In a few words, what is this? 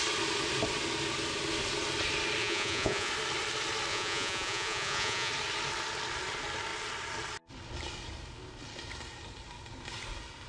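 frying meat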